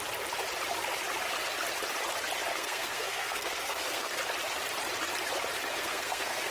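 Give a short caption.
Steady, even hiss with no other sound.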